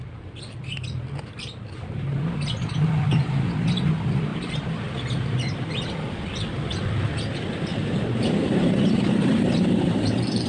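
A motor vehicle driving past, its engine rumble building to its loudest about eight and a half seconds in and then easing off, with birds chirping over it.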